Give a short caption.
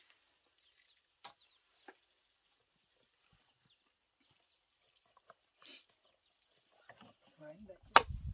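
Wooden mallet striking a chisel to cut a mortise in a timber beam.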